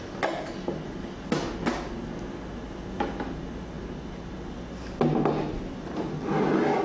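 Irregular sharp plastic knocks and clacks from the acrylic panels of an LED photo light box as it is handled, lifted and set down on a table, with a brief rubbing scrape about two-thirds of the way through.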